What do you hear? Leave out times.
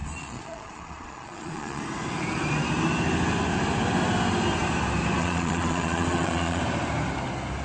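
Mack LR-series garbage truck's diesel engine running and revving up as the truck pulls away, with a slow rising and falling whine.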